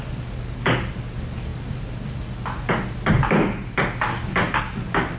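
Table tennis rally: a plastic 40+ ball clicking off the table and the paddles. One knock comes just under a second in, then a quick string of about ten clicks from about two and a half seconds in.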